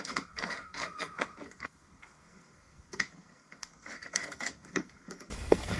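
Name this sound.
propane torch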